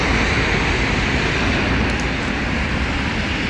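Steady wind noise on the microphone over a constant outdoor hiss.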